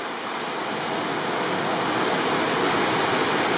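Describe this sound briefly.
Sea surf breaking over rocks and onto a sandy beach: a steady rush of waves that swells and eases slowly.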